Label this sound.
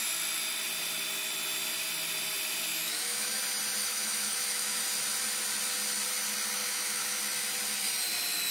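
belt sander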